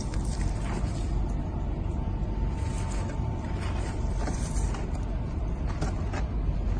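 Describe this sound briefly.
Spade scooping and scraping manure in a metal wheelbarrow, a few separate scrapes and rustles over a steady low rumble.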